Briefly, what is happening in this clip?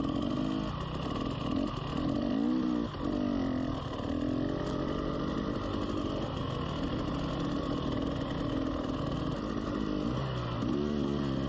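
KTM 300 two-stroke dirt bike engine running at low trail speed.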